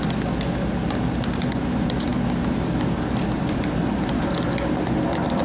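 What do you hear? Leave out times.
Chipmunk's claws ticking lightly and irregularly on a hardwood floor as it scurries about, over a steady low hum.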